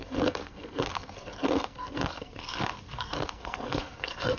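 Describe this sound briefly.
Close-miked biting and chewing of brittle freezer frost: repeated crisp crunches.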